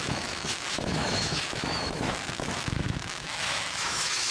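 A 48-shot consumer fireworks fan battery (Albert Feuerwerk 'Extreme Terror') firing in rapid succession: launch thumps and bursting shots follow one another closely. Near the end a hissing burst stands out.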